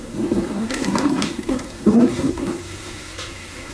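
An early-1960s Hagstrom acoustic guitar being handled and turned over on a carpet-covered bench: rubbing and small knocks of the wooden body, with one louder knock about two seconds in.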